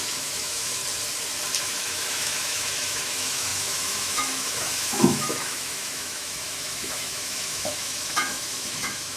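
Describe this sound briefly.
Sliced potatoes and onions frying in hot oil in an aluminium pot, sizzling loudly, with a metal slotted spoon scraping and knocking against the pot as they are stirred.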